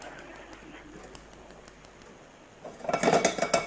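Chopped garlic sizzling faintly in oil in a nonstick wok on a gas burner, then, about three seconds in, a short louder burst of crackling and scraping as a spatula stirs it in the pan.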